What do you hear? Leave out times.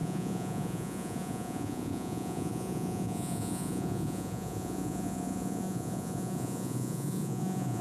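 Ventrac compact tractor's engine running steadily as it pushes slush with a front leaf plow.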